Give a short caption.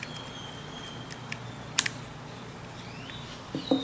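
Light metal clicks and small scrapes of a screwdriver working the grip screws on a Colt Match Target .22 pistol, about half a dozen scattered ticks over quiet room tone.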